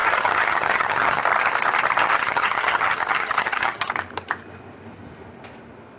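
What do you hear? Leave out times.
Audience applauding.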